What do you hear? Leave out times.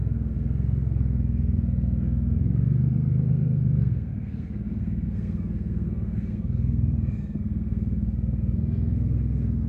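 A low rumble that swells and eases several times, with a steady low hum running through it.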